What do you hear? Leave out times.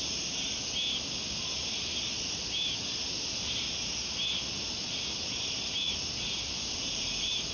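Summer insect chorus.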